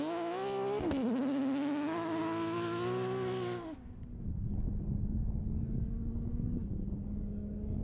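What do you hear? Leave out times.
Rally cars driven flat out one after another on a gravel stage.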